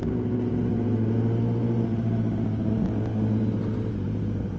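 Kawasaki ZX-10RR's inline-four engine running at a steady road speed, heard from the rider's seat with wind noise; the note eases off slightly near the end.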